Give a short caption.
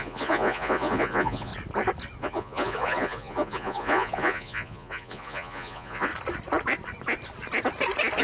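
A flock of mallard ducks quacking and chattering in quick runs of short calls.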